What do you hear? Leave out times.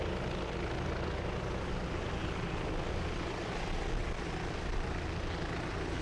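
An engine running with a steady, loud low drone.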